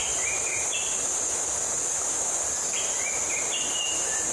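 Steady high-pitched insect chorus, with a bird calling a phrase of short whistled notes twice: at the start and again about three seconds in.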